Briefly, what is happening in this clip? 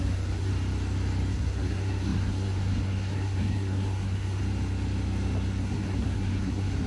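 ATV engine running steadily.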